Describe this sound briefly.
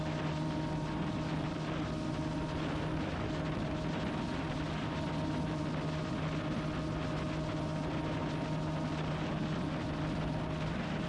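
A vehicle engine running at a constant speed, a steady unchanging drone, over a rush of wind noise.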